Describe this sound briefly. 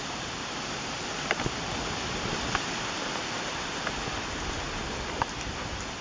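A steady rush of running water, with a few light clicks from a dog's paws stepping through wet mud.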